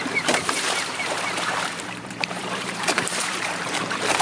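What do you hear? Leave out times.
Water rushing and splashing along the hull of a Hobie trimaran sailing kayak under sail, with wind buffeting the microphone.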